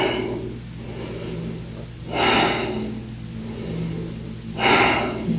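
A person's deep, audible breaths, three in a row about two and a half seconds apart, taken while holding a yoga pose, over a steady low hum.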